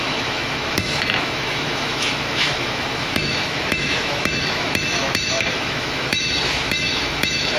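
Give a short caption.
Blacksmith's hand hammer striking red-hot steel on an anvil while drawing down a tong blank.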